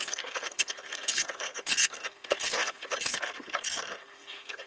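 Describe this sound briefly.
Antique Ansonia clock's steel mainspring being wound tight on a hand-cranked mainspring winder.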